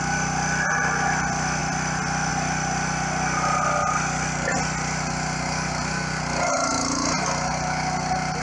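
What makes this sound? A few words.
log splitter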